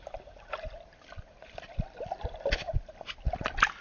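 Sea water heard from below the surface: muffled gurgling and bubbling. In the second half come a string of dull knocks and thumps.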